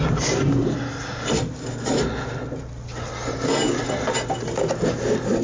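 Irregular scraping, rubbing and knocking of a riding mower's steel cutting deck and its parts being worked by hand, with the loudest scrapes near the start and about three and a half seconds in.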